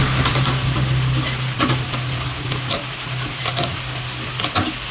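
Sharp metal clicks of a chuck key turning in a four-jaw lathe chuck as its jaws are tightened onto a wooden blank, about seven clicks, some in quick pairs, over a steady low hum.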